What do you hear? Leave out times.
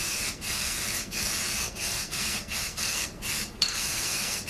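Rust-Oleum Professional aerosol spray paint hissing from the can in repeated passes, broken by many brief pauses as the nozzle is released; this is a light first flash coat.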